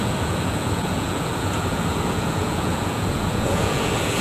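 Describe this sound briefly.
CNC metal-spinning machine running, with a hand gas torch heating the spinning metal bottle blank: a loud, steady mechanical rush and hiss.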